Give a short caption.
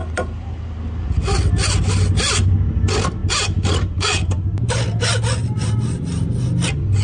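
Hand woodworking on an axe handle: a run of sharp, irregular strikes on wood.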